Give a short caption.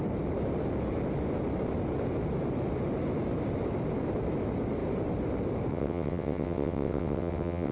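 Open-cockpit Waco biplane in flight: the engine and propeller run steadily, blended with the rush of air over a camera mounted outside on the wing. Loud and unchanging throughout.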